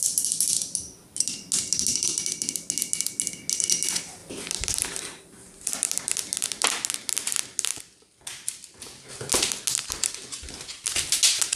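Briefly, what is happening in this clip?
Long fingernails tapping and scratching fast on Christmas decorations, among them a white candlestick, in quick runs of clicks broken by several brief pauses.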